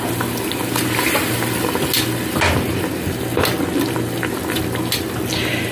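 Pork adobo simmering in a pan, a soft steady bubbling, with a few sharp clinks of a utensil against the pan as the meat is stirred.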